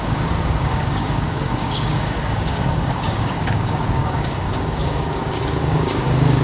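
Steady low rumble of street and traffic noise, with a faint steady hum and a few light clicks of utensils and cups.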